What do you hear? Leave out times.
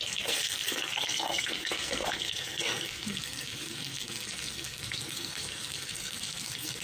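Potato cubes sizzling and crackling in hot oil in a steel kadhai.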